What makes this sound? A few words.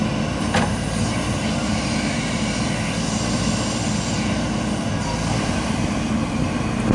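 backhoe loader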